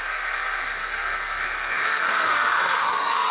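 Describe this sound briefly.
Light clicks of a drill chuck being hand-tightened on a quarter-inch bit.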